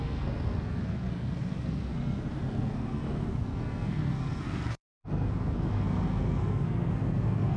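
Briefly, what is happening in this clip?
Roadside traffic noise.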